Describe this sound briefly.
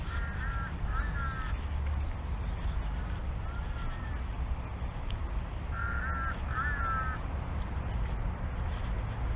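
A crow cawing.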